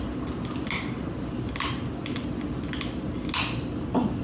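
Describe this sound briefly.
Snow crab legs being cracked and snapped apart by hand.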